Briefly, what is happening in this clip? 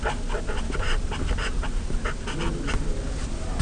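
Felt-tip marker writing on a paper pad in quick short strokes.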